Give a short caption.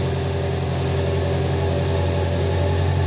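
Mitsubishi Lancer Evolution IX MR's turbocharged 4G63 four-cylinder, fitted with Kelford 272 camshafts, idling just after its first start on the new cams.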